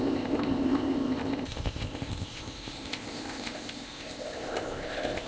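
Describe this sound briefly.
Mountain bike rolling fast down dirt singletrack, heard from a handlebar-mounted camera: continuous tyre noise, rattle from the bike and wind rush on the microphone.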